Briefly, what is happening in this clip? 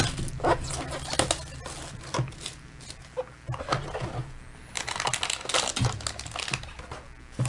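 Foil trading card pack wrapper crinkling and tearing as it is handled and opened, with scattered rustles and taps.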